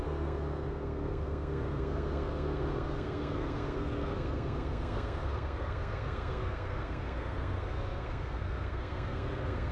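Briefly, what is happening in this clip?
Motorcycle engine running steadily at an easy riding pace.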